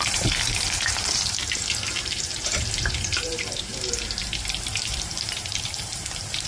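Gram-flour-battered spinach leaves frying in hot oil: a steady sizzle dotted with small crackles and pops.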